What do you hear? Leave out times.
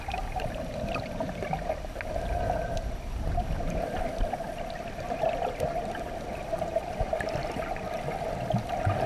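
Underwater ambience picked up by a submerged camera in the sea: a steady watery wash with many scattered faint clicks and crackles.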